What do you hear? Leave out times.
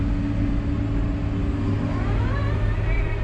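Feller buncher's diesel engine running steadily, heard inside its cab.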